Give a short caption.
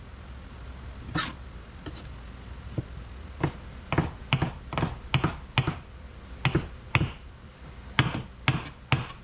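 Chef's knife chopping shucked oysters on a white plastic cutting board.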